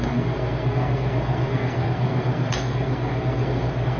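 Cockatoo tapping its beak against a metal bowl: a faint tap just after the start, then one sharp clink about two and a half seconds in.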